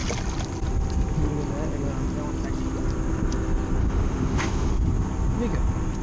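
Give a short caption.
Wind rumbling on the microphone, with brief splashes and sharp ticks as a hooked redfish thrashes at the surface beside the boat.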